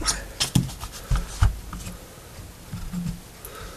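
Sharp clicks and knocks of a Ruger 10/22 action being handled, its metal parts tapping as the trigger group is worked loose from the receiver. About six in the first second and a half, then quieter handling.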